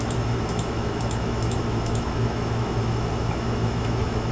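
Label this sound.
computer mouse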